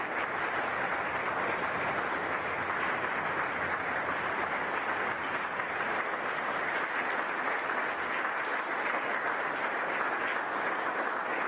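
Concert audience applauding, dense steady clapping from a large crowd.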